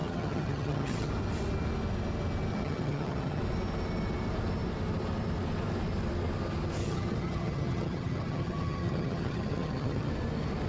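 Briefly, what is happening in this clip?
Ride noise inside a moving road vehicle: a steady low rumble with whining tones that glide up and down in pitch.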